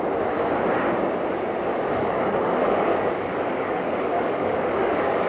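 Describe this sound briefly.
Strong desert wind, the Harmattan, blowing steadily.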